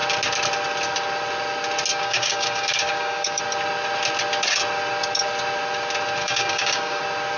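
Fluorescent tube pins clicking in the lamp holders (tombstones) as T8 tubes are twisted and pulled out of a ceiling fixture: scattered small clicks and taps in short clusters, over a faint steady hum.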